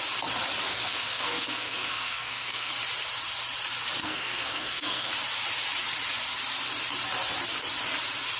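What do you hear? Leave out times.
Potato fries sizzling steadily in hot oil in a kadhai as a wire-mesh spider strainer stirs and lifts them, with a few sharp clicks along the way.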